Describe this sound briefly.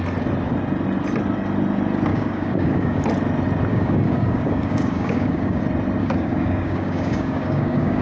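Small outboard motor running steadily, with water washing past the hull and a few light splashes.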